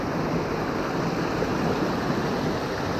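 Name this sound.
waterfall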